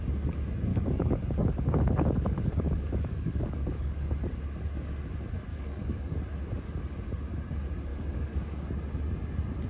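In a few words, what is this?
wind noise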